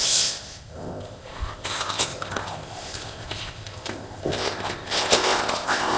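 Aluminium mounting-frame rails and their bolts and fittings scraping and clicking as they are handled and fitted together by hand. It starts with a brief rub, then scattered clicks, and grows into denser scraping and clicking over the last few seconds.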